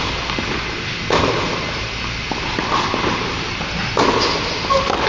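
Tennis ball being hit by rackets and bouncing during a rally on an indoor court, a few sharp knocks each trailing off in echo; the loudest, a forehand hit, comes near the end.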